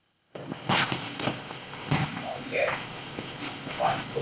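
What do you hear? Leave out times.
A volleyball being struck again and again in a rally.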